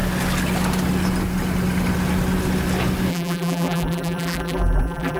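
Motorboat engine running, a steady low hum over water and wind noise; its higher tone thins out about four seconds in.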